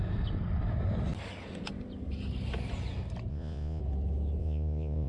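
Boat outboard motor running steadily with a low hum, easing off briefly about a second in before picking up again. A single sharp click sounds about one and a half seconds in.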